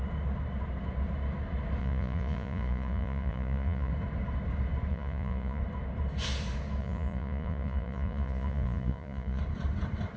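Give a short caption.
Diesel locomotives running as they back slowly toward the train to couple, a steady low rumble.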